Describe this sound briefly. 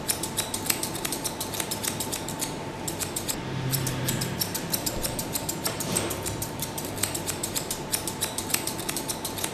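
Steel grooming scissors snipping through a Pomeranian's thick coat, a steady run of quick, crisp metal clicks.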